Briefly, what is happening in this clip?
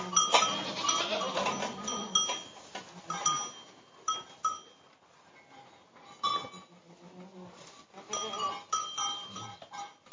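Small metal bell on a goat's collar clinking and ringing repeatedly as the goat moves its head, with several sharp strikes of the clapper.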